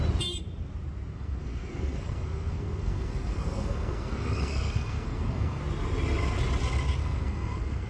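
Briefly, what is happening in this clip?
Busy city road traffic: the engines of passing cars, vans, trucks and motorbikes running, with horns honking now and then.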